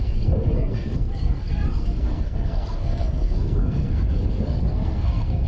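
Wind buffeting the camera microphone as a steady low rumble, with distant shouts and calls from rugby players and spectators.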